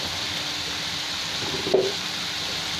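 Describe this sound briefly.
Diced potatoes sizzling steadily in hot oil in a kadai.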